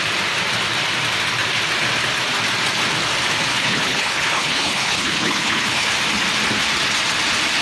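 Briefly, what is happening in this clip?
OO gauge model trains running on the layout: a steady whirring hiss of motors and wheels on the track.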